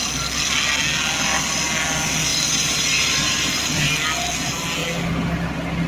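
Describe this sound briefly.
AGT hydraulic stump grinder, driven off an Everun ER416 mini loader, chewing into a tree stump, with wood chips rattling against the cutter housing over the loader's steady engine hum.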